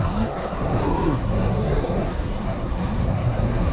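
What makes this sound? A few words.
motorcycle engine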